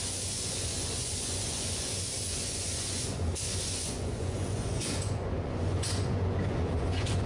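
Gravity-feed air spray gun hissing as it sprays sealer primer onto a bumper, in long passes at first, then a few short trigger bursts from about four and a half seconds in. Under it runs a steady low machine hum that grows a little louder in the second half.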